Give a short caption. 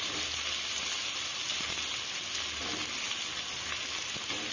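Steady sizzle of onion, green chilli and well-cooked tomato frying in oil in a kadai, continuing as the cooled ragi semiya is added on top.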